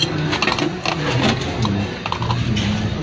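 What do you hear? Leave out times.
Scattered light metallic clicks and taps of pliers working the brass fittings on a water meter, over a low background hum.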